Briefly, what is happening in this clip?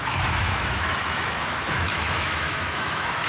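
Ice hockey play: a steady scrape of skates on the ice, broken by several sharp clacks and thuds of sticks, puck and boards.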